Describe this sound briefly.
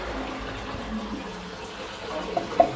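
A Shires Adelphi high-level cistern giving a very powerful flush through an open-rim pan: water rushes and swirls in the bowl.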